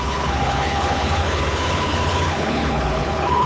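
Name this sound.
ambulance siren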